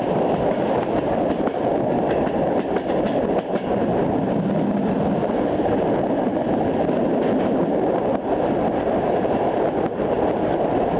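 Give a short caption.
Passenger train running at speed: the steady running noise of the coach's wheels on the rails, heard at an open window of the carriage.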